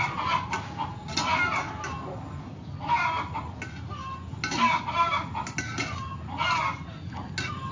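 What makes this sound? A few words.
chicken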